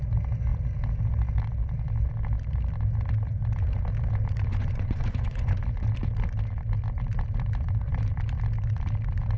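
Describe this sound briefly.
Bicycle tyres rolling over a loose gravel road, heard through a bike-mounted action camera. A steady, heavy low rumble of wind and road buffeting on the microphone runs throughout, with constant small clicks and crackle from the stones and the bike's rattle.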